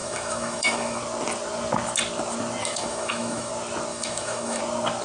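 Eating sounds: a plastic spoon clicking against a plate and mouth sounds of chewing, heard as a scattered series of short soft clicks over a faint steady hum.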